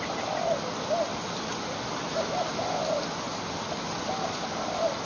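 Spotted dove cooing faintly: several short, soft coo phrases with pauses between them.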